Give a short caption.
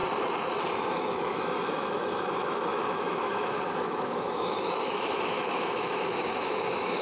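Gas blowtorch running with a steady roar, its flame heating a small copper boiler fitting for silver soldering.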